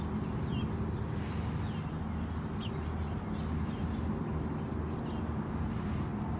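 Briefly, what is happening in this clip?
Outdoor background: a steady low hum, with small birds chirping faintly and repeatedly throughout.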